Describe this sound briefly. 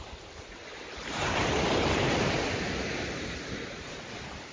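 Sea waves breaking and washing up the beach.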